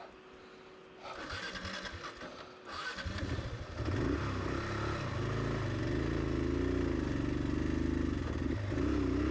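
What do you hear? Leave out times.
Kawasaki KLR650's single-cylinder four-stroke engine labouring up a steep, rocky dirt trail, the note rising and falling with the throttle.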